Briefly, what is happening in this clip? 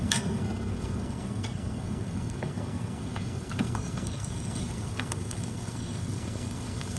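Stinky tofu deep-frying in hot oil at a street stall.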